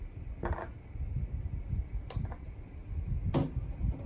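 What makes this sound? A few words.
bowls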